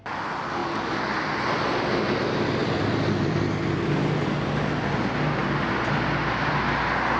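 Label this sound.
3D print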